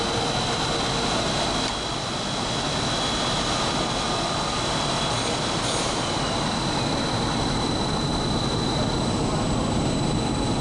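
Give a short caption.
SINGCHEER wire take-up machine running: electric motor driving a large steel spool at speed, a steady mechanical whir with a high whine and slowly falling tones.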